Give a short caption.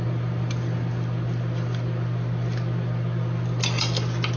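A steady low hum throughout, with a few light taps and scrapes of a spoon adding shredded cheese to a baked potato in foil.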